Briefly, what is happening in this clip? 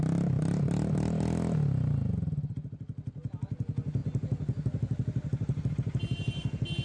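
TVS Ntorq 125 scooter's single-cylinder four-stroke engine revved over and over.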